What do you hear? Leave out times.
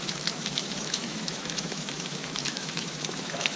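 Rockfall in the Grand Couloir.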